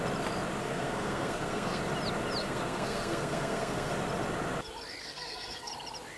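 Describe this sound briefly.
A vehicle engine running steadily.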